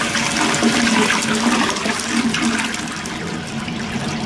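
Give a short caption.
Water churning in an ultrasonic cleaning tank run with a degassed-microbubble liquid circulation system, with a steady hum underneath.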